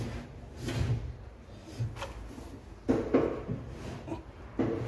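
Steel ball-bearing drawer slide being worked by hand while a drawer is fitted: metal rails sliding and clicking in several short bursts, the loudest near the end.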